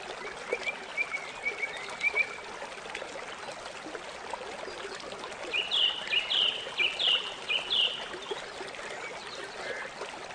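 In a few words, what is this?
stream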